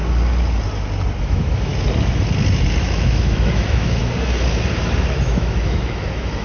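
Low, steady rumble of a Sydney Trains electric passenger train rolling slowly through the crossover points, slightly louder midway.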